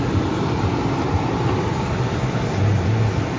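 Steady low rumble of a 2019 Bentley's engine idling, heard from inside the cabin.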